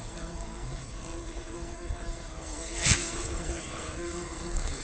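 Wasps buzzing on and around their large nest built inside an old beehive: a steady, slightly wavering hum, with one brief knock about three seconds in.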